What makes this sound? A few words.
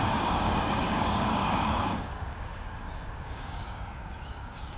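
gas stove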